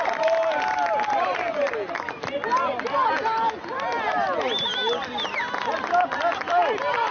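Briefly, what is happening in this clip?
Sideline spectators at a youth soccer match talking and calling out over one another, a steady babble of many voices just after a goal.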